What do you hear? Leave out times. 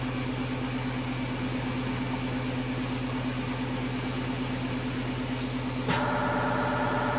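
Steady electrical hum and fan noise from a ham radio station: an Icom IC-9700 driving a Microwave Modules MML144/200S brick amplifier with a cooling fan.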